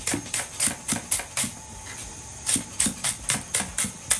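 Chef's knife mincing garlic on a plastic cutting board: quick rhythmic knocks of the blade hitting the board, about four a second, with a short pause around two seconds in.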